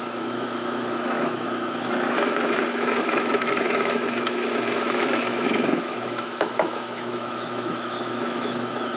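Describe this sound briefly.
Slow-speed masticating juicer's motor running steadily with a low hum while it crushes broccoli stalk, with a few sharp clicks along the way.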